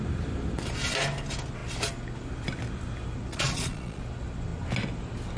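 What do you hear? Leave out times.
Metal kitchen tongs clinking against the air fryer basket and a ceramic plate as pretzel sticks are lifted out and set down.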